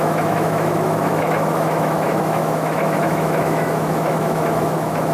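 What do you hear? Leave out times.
Steady rain.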